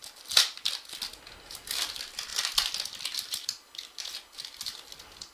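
Shiny foil wrapper of a football trading-card pack crinkling and rustling as the stack of cards is pulled out and handled, with one sharp crackle about half a second in; the rustling quietens near the end.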